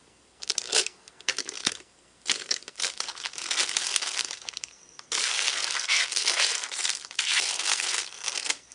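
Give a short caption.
A plastic piping bag crinkling and rustling in repeated bursts as it is handled and filled with cookie dough.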